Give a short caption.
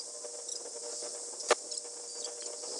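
A handful of sharp knocks.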